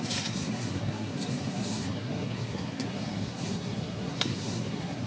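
Steady low background hum of room noise, with a few faint brief rustles and a single sharp tick just before four and a half seconds in.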